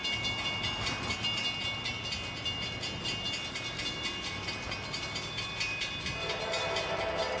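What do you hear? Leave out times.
Two EMD diesel freight locomotives, a GP38-2 leading a GP40-2, running as they approach with a steady engine rumble.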